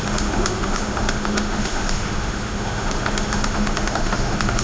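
Light, irregular clicks and taps of a stylus on a drawing tablet as short dashed lines are drawn, over a faint low steady hum.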